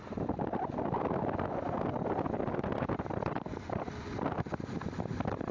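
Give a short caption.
Wind blasting across the microphone on a moving motorcycle, mixed with the bike's running noise and jolts from a rough dirt road.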